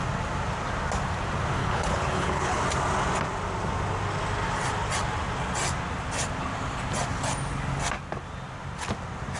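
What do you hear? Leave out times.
A cleaver chopping into the husk of a young green coconut.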